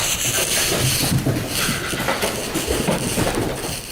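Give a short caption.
Dogs' claws clicking and pattering on a hardwood floor as several dogs walk and shuffle about, in quick irregular light taps.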